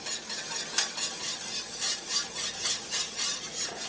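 Wire whisk beating thick gravy in a stainless steel sauté pan, the wires scraping and clicking against the pan in quick, regular strokes as sour cream is whisked in.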